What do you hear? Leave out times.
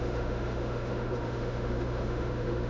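Two cockatiels bathing in shallow water on plates.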